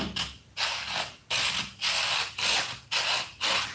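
A fine-toothed Tamiya hobby saw cutting through resin in short back-and-forth strokes, about seven in a steady rhythm. It is sawing the casting block off a resin model-kit part.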